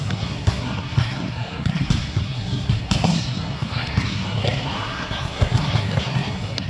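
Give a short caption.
Indoor futsal game: a football being kicked and bouncing on a hardwood court, with indistinct voices echoing in a large hall over a steady low hum.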